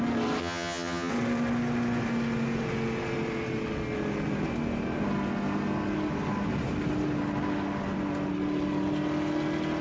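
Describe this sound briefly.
Mark 1 Ford Cortina race car's four-cylinder engine running hard at high revs, heard from inside the cabin.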